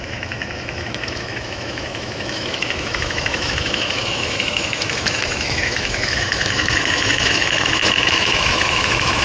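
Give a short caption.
Live-steam garden-scale Climax geared locomotive (Catatonk Loco Works 14-ton) steaming past on its track, a fast run of ticks and clatter over a steam hiss.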